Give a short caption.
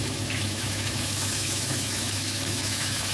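Chicken pieces sizzling in oil in a frying pan with ginger, garlic and sliced red chili, stirred and scraped with a wooden spatula.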